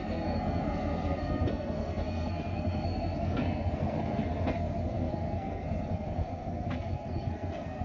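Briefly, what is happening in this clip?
A diesel locomotive passes close by with its engine running.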